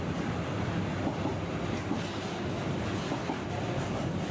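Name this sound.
freight train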